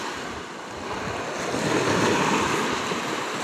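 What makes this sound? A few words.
waves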